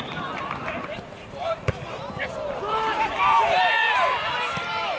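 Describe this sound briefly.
Players and spectators shouting over one another during open play.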